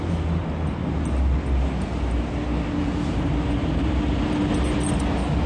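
Street ambience of distant road traffic: a steady low rumble with a faint engine hum that grows more prominent in the second half.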